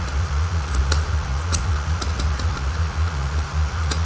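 Scattered light clicks of computer input, irregular and about ten in all, over a steady low hum.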